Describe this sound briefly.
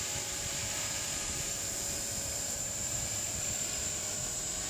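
Electric 450-size RC helicopter (a HobbyKing HK-450 T-Rex clone) running steadily, its motor and gears giving a high whine over the rotor noise. The sound sweeps up and down several times as the helicopter moves low over the pavement.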